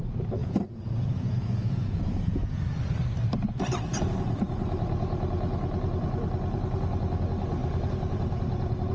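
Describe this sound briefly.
A Honda CL500's parallel-twin engine idling steadily.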